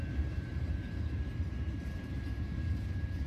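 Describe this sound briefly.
Freight train cars rolling past close by: a continuous low rumble of steel wheels on rail. A thin, steady high-pitched tone runs over the rumble.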